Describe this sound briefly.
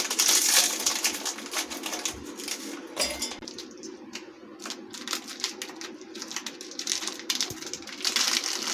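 Crinkling of foil-lined plastic biscuit wrappers being torn open, with irregular clicks and taps as biscuits are broken by hand and dropped into a stainless steel mixer-grinder jar.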